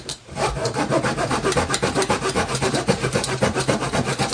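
Saw teeth on the spine of an East German AK74 bayonet rasping back and forth through a wooden dowel in quick, even strokes, biting steadily into the wood.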